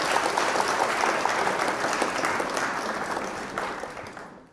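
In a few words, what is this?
crowd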